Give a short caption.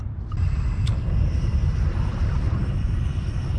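A low, steady rumble of wind on the microphone.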